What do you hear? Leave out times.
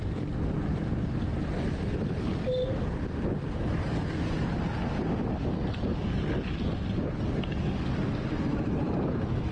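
Steady wind rush buffeting the microphone of a camera carried on a moving bicycle.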